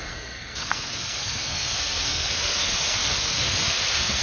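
Steady rushing of water, coming in suddenly about a second in and growing a little louder.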